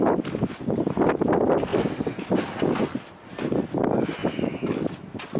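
Gusty wind buffeting the microphone in irregular loud bursts, mixed with rustling and knocks from the camera being carried and footsteps.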